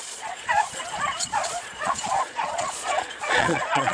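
A pack of beagles baying as they run a rabbit on its scent trail. Many short, overlapping yelping bays come several times a second.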